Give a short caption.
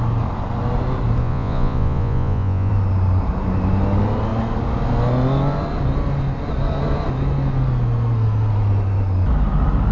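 Triumph Street Triple RS's three-cylinder engine pulling through city traffic, its pitch rising and falling again and again as the throttle is opened and closed.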